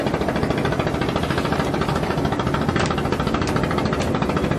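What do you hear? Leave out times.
An engine running steadily with an even hum and rumble, and a few faint clicks over it.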